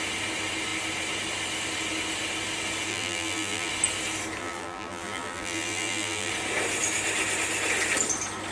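Machine-driven 8mm HSS drill bit cutting into a metal rocker-arm casting, drilling the tapping hole for a 3/8 UNC thread, with the machine's steady running hum under the cutting noise. The cutting eases briefly just past halfway, then grows louder and rougher near the end.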